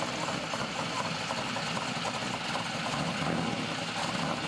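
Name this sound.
car engine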